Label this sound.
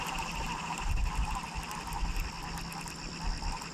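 insects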